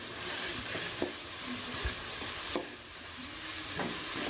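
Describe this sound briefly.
Chopped tomatoes, garlic, green chillies and curry leaves sizzling steadily in hot oil in a metal kadai.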